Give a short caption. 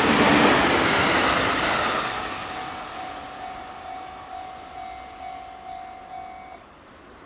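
JR Central electric commuter train passing at full speed over a level crossing.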